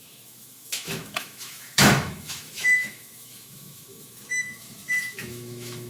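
A loud thump about two seconds in, three short keypad beeps, then a microwave oven starting up with a steady hum.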